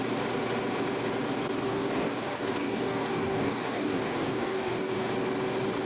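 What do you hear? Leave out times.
Film projectors running in a projection booth: a steady mechanical clatter with a constant hum underneath.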